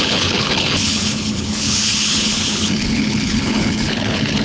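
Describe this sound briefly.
Brazing torch flame hissing steadily as a filter drier is brazed onto copper refrigerant line.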